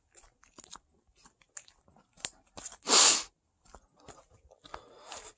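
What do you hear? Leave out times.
Footsteps crunching on a gravel trail, irregular short crunches.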